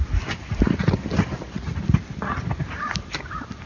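A man and a large brown bear play-wrestling in snow: irregular soft thumps and scuffling, with short animal sounds mixed in.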